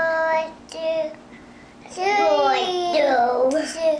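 Toddler singing in a high voice: a held note, a short note about a second in, then a longer phrase that slides up and down in pitch from about two seconds in.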